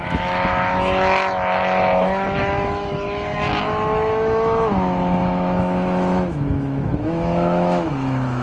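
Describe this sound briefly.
Race pickup truck's engine revving hard up the hill.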